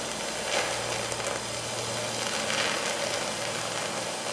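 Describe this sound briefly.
TIG welding arc with a tungsten electrode fusing thin metal plate without filler wire.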